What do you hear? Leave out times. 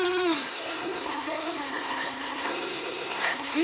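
Huina 1593 RC excavator's electric motors whining as the arm and bucket work at hard-packed soil.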